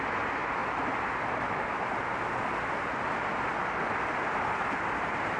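Steady, even noise of car traffic flowing across a bridge, with no single vehicle standing out.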